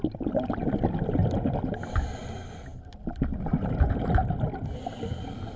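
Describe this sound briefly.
A scuba diver breathing through a regulator underwater.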